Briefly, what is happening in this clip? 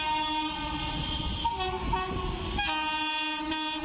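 A WAP7 electric locomotive sounds its horn in several blasts.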